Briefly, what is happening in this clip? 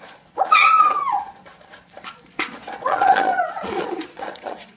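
Kitten squeaking while it eats.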